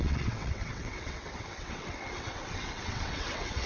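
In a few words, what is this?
outdoor ambience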